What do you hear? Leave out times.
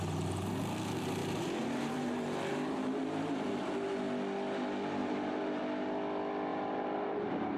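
Drag-racing street cars launching and running at full throttle.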